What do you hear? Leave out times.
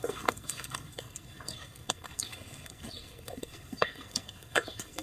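Hands rubbing marinade into a whole raw chicken in a stainless steel bowl: a steady run of wet squelches, slaps and squishes.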